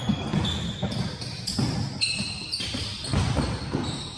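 Athletic shoes squeaking on a hardwood gym floor in short high squeals, several times, over the thuds of footfalls and a soccer ball on the boards.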